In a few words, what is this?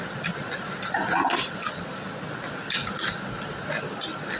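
chewing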